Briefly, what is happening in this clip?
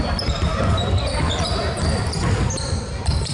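Basketball being bounced on a hard gym floor, the thuds echoing in a large hall over indistinct voices.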